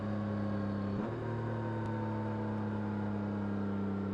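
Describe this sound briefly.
2021 Yamaha MT-09's three-cylinder engine running through its stock exhaust under way, over wind and tyre noise. The engine note slowly sags in pitch and is broken by several abrupt jumps in pitch.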